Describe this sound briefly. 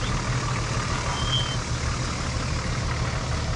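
An off-road 4x4's engine running steadily as it crawls over rough trail.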